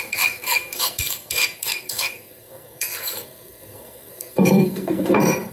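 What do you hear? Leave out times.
Ground spice paste being scraped out of a mortar into a wok.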